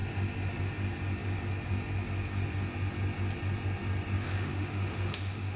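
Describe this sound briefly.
Van de Graaff generator running, its motor and belt making a steady hum.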